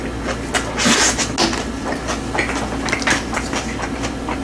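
A person slurping and chewing noodles in black bean sauce: a short slurp about a second in, then wet mouth clicks and small ticks while he chews.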